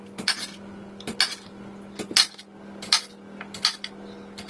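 Kitchen knife slicing raw potato into discs and knocking on the chopping board: sharp knocks, about six of them, roughly one a second.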